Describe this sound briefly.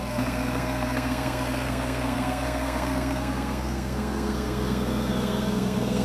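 Case CX36B mini excavator's diesel engine running steadily.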